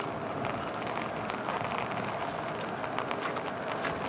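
Steady rain falling: an even hiss dotted with many small, sharp drop ticks.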